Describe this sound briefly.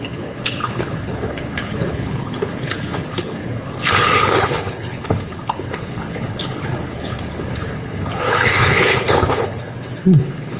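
Close-up wet chewing and slurping of juicy fresh pineapple flesh, with small mouth clicks throughout.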